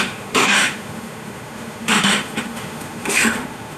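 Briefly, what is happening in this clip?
Metal spatula scraping and clanking against a kadai (Indian wok) while stirring, in irregular strokes.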